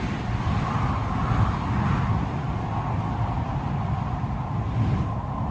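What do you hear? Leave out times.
Storm wind gusting against the microphone with heavy rain pouring down, a loud, irregular rumble.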